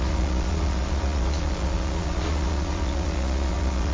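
Steady electrical mains hum with a faint hiss: a low buzz with a stack of even overtones.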